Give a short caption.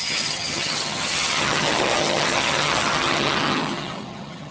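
F/A-18 Hornet jet fighter landing on an aircraft carrier deck: a high engine whine that sinks slowly in pitch.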